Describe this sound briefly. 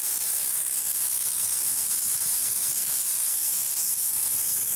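Tornador compressed-air cleaning gun blasting cleaning fluid against a car's fabric headliner to lift out the dirt.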